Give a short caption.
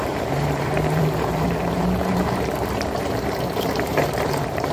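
Pot of hare stew simmering: a steady watery bubbling from the liquid under the meat and vegetables, with a few small ticks and knocks.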